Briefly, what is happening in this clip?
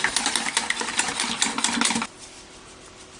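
Wire whisk beating egg yolk in a stainless steel bowl.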